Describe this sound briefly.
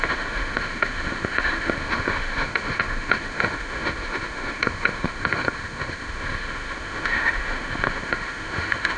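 Mountain bike riding downhill on a rough grassy dirt trail: tyres rolling over the ground with frequent sharp clicks and knocks as the bike rattles over bumps, under a steady rush of wind on the microphone.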